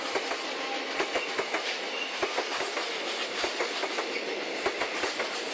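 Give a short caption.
Freight train of tank wagons rolling past, wheels clacking in quick pairs over rail joints above a steady rumble.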